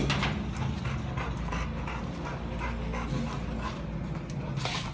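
Large dogs panting close by in quick, repeated breaths, with a steady low hum underneath.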